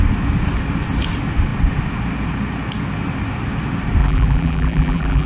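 Small plastic toy pieces clicking as connector sticks are fitted onto plastic rings and handled on a mat: a few scattered sharp clicks, the loudest about two and a half seconds in and near the end, over a low steady background rumble.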